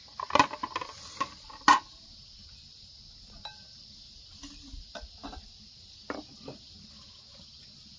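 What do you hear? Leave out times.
Steady high-pitched insect chorus, with scattered clinks and knocks of metal cookware and utensils.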